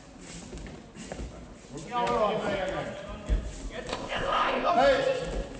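Raised voices calling out loudly twice, about two seconds in and again about four and a half seconds in, echoing in a large sports hall.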